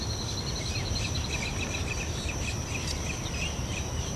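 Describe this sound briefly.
Outdoor bird-and-insect ambience: a steady high-pitched buzz runs under several bursts of rapid, repeated bird chirping.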